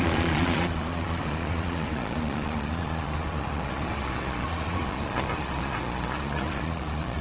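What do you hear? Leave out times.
Heavy diesel machinery running steadily at a low hum.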